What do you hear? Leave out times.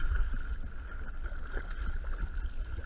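A small hooked fish splashing at the surface as it is reeled up beside a canoe, with water lapping and a steady low rumble of wind on the microphone.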